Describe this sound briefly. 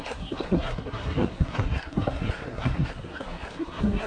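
A grey horse moving on sand arena footing, heard from the saddle: its hoofbeats come as a dense, irregular run of dull thumps, along with the horse's breathing.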